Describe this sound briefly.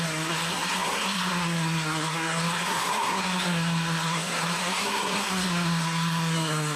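Simplicity S40P upright vacuum cleaner running on carpet: its motor starts up with a steady high whine, and the hum wavers regularly in pitch as it is pushed back and forth picking up debris.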